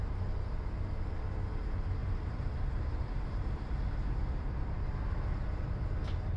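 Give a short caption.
Class 650 (Stadler Regio-Shuttle RS1) diesel railcar heard from its cab while running along the line: a steady low engine and rail rumble.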